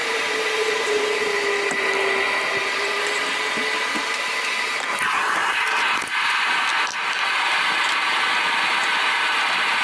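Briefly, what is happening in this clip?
Leaf blower running steadily, blowing water off wet electrical parts in a truck's engine bay. The sound shifts.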